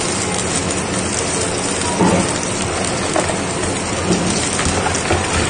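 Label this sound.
boiling broth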